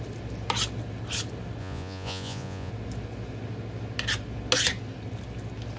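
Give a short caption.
A utensil stirring thick chili and black beans in a stainless steel pot, with irregular clicks and scrapes as it knocks against the pot's side.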